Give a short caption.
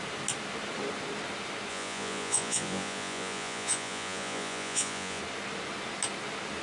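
Computer mouse clicking.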